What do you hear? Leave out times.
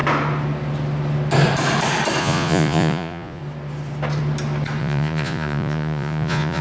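Impact wrench hammering as it runs down and tightens the rear suspension link bolts at the knuckle. It comes in several bursts.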